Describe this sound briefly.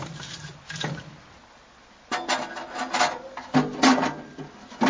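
Split firewood logs knocking and scraping against the steel firebox of a Wood & Burn Mystove wood stove as they are loaded in, with metal clanks that ring briefly.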